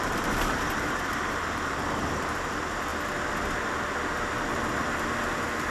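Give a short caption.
Lotus Elise driving at a steady pace, heard from inside the cabin: continuous engine and tyre-on-road noise.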